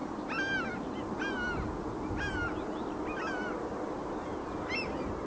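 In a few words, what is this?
goose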